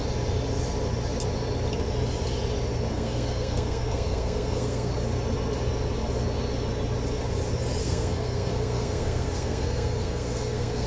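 A steady low rumble and hum of background noise that holds even throughout.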